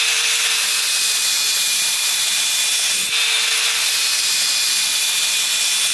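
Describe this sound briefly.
Bosch AdvancedGrind 18 cordless angle grinder driving a homemade belt-sander (power file) attachment, its abrasive belt running against a curved steel blade with a steady hiss and motor whine.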